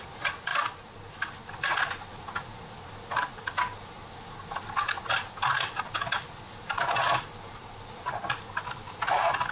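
Irregular light clicks and taps of a toy dump truck being handled and moved about on a cutting mat with gloved hands, with a couple of longer scraping rustles in the second half.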